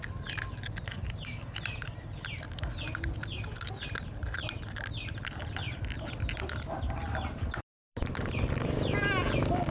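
Chickens clucking and chirping in short, quick calls, with many small sharp clicks mixed in. The sound cuts out for a moment about two-thirds of the way through, and the clucking is louder after it.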